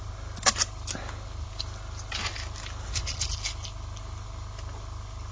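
Short crackles and clicks of paper masking tape and a styrene sheet being handled, the loudest about half a second in, with another as a tape strip starts to be peeled off near the end. A steady low hum runs underneath.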